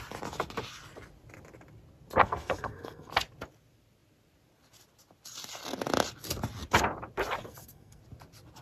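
Pages of a large hardback book being turned by hand: paper rustling and sliding in three short bursts, with a quiet gap in the middle.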